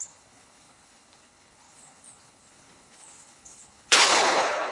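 A single .357 SIG pistol shot from a Glock 32 about four seconds in: one sudden, very loud crack that rings out and dies away over about a second, with a few fainter sharp echoes after it.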